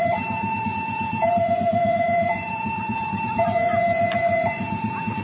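Railway level-crossing warning alarm sounding a two-tone signal, switching between a lower and a higher tone about once a second, which warns of an approaching train. A steady low rumble runs underneath.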